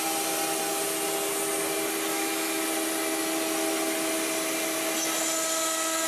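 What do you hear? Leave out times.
CNC wood router spindle running at speed as it cuts a sheet of board: a steady whine made of several tones over a hiss.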